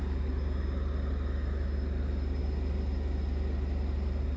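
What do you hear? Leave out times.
Caltrain diesel locomotive idling beside the platform.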